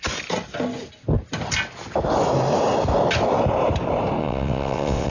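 A few scratches and knocks as a match is struck. About one and a half seconds in, a camping stove burner catches and then burns with a steady rushing noise.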